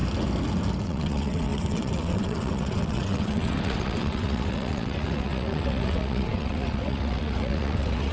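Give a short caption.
Classic Mopar drag cars' engines idling with a steady low rumble, swelling slightly now and then as a car is blipped or rolls past.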